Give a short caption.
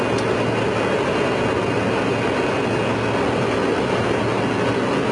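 Steady airliner cabin noise in flight, the drone of the engines and rushing air heard from inside the passenger cabin.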